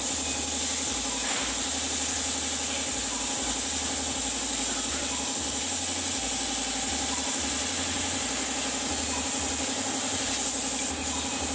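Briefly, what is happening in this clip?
CO2 laser cutter at work on plywood: a steady hiss of compressed air blowing from the air-assist compressor.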